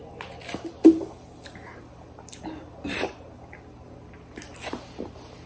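Gulps of Coke Zero drunk straight from a plastic bottle: a string of short swallowing sounds, the loudest one about half a second in.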